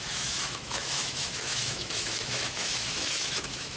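Paper tissue rustling and rubbing as it wipes water off a small plastic doll, faint, with a few short crinkles.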